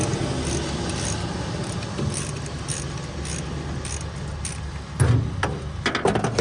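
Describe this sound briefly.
Ratchet wrench and socket loosening spark plugs in the cylinder head of a 1939 Ford flathead V8.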